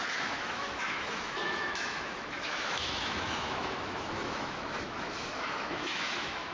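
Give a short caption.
Ice hockey in play: steady scraping of skate blades on the ice, with a few clacks of sticks and puck.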